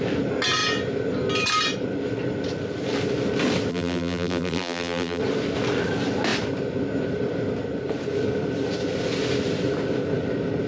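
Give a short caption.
A large cardboard shipping box being opened and unpacked.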